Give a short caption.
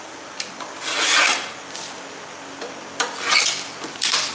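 Scrap cardboard being marked and cut against a metal square: irregular short scraping and rubbing strokes, with a few sharp clicks.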